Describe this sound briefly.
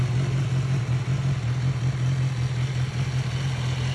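2014 BMW S 1000 R's inline-four engine idling steadily through an aftermarket Scorpion carbon-fibre slip-on exhaust.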